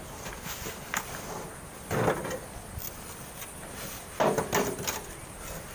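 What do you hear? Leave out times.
Hand shovels scraping sand and knocking against metal pans.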